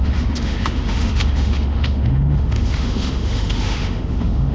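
Chewing and small mouth clicks from eating a chicken sandwich, over a steady low hum inside a car.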